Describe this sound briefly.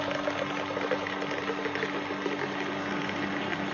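Bremer Viva bean-to-cup coffee machine brewing: its pump hums steadily while coffee streams from the twin spout into a cup.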